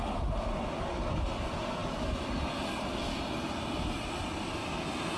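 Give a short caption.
Twin turboprop engines of a Let L-410 airliner running as it taxis past and turns onto the apron.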